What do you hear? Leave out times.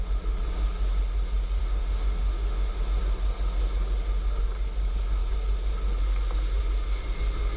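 Steady wind rumble on the microphone of a camera riding on a moving electric bicycle.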